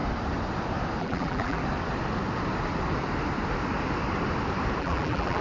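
Steady rushing of a shallow river and the check-dam waterfall, a constant wash of water noise with no breaks.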